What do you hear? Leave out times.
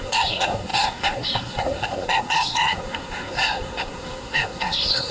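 Bird calls.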